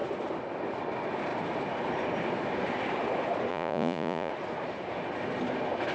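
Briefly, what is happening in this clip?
Dhauli Express passenger train running along the track, heard from an open coach doorway: a steady, loud noise of the coaches' wheels on the rails.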